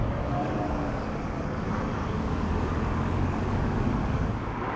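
Steady low rumble of an approaching tram mixed with passing road traffic, swelling near the end.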